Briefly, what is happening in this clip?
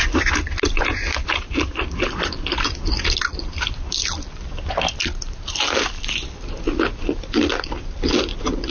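Close-miked chewing and biting of crispy fried chicken: a dense, irregular run of crunches.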